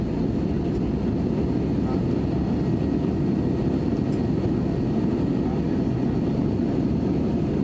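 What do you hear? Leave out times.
Steady cabin roar of an Airbus A320-216 in flight, its CFM56 engines and airflow heard from inside the cabin during the descent.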